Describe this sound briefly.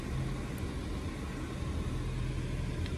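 Car driving slowly on a wet road, heard from inside the cabin: a steady low rumble of engine and tyres, with a low engine hum that fades and returns a few times.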